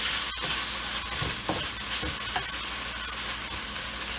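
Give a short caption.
Sliced beef flank steak sizzling in a hot nonstick wok, a steady frying hiss as the raw meat sears from red to brown.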